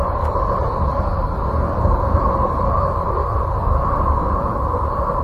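Spacecraft plasma-wave radio signals from Uranus converted into audible sound: a steady low rumble with two held humming tones above it and a faint high whine.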